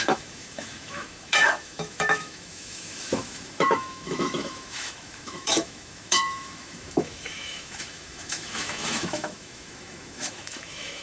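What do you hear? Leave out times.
Wooden spatula knocking and scraping against a black wok as cubed cocoyam and potatoes are stirred in oil, with a light sizzle from the frying. The knocks come irregularly, and a few ring briefly off the metal.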